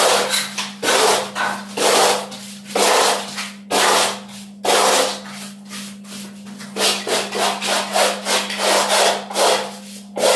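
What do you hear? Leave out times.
A plastering float rubbed over fresh bark-beetle (koroed) decorative plaster on a wall to raise its grooved texture.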